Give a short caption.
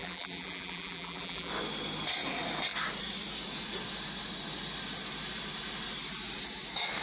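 Spray foam insulation gun spraying, a steady hiss.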